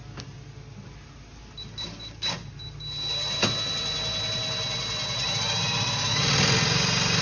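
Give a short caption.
DeWalt cordless drill boring through a steel seat bracket with a lubricated bit. After a few clicks.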